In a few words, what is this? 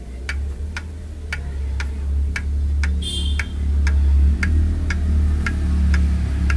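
wall clock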